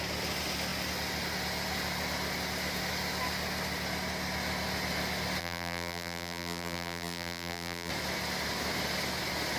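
Threshing machine and the engine that drives it running steadily under load as dried crop plants are fed in: a constant low engine hum with a dense mechanical whir over it.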